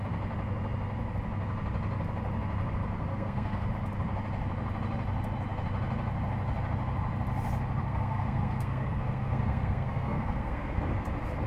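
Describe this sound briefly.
JR Hokkaido 721 series 4000-subseries electric train with Toshiba GTO inverter drive, heard from inside a motor car while running at line speed: steady wheel and rail noise.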